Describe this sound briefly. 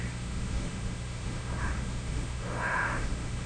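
A three-week-old kitten mewing: about six short, high calls, the last three louder, over a steady low hum.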